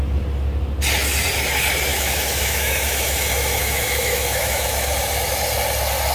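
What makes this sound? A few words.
garden hose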